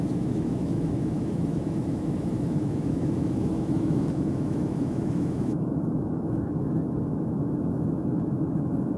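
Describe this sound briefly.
Steady cabin noise inside a Boeing 737-700 climbing after takeoff: a constant low drone from its CFM56-7B turbofan engines and the rush of air along the fuselage.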